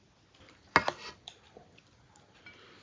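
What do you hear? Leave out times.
Cutlery and dishes clinking and scraping at a meal table: a wooden spatula scooping food out of a pan onto a plate, and forks knocking against plates, in scattered irregular clinks.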